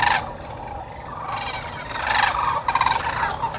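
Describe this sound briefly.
A large flock of sandhill cranes calling: many overlapping calls in a continuous chorus.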